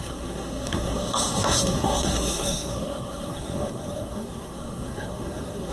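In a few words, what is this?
handling noise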